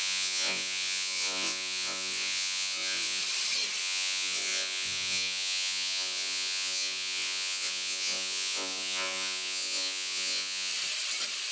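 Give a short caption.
Chopped vegetables sizzling in hot oil in a steel pan, with a spatula repeatedly scraping and tapping against the metal as they are stirred.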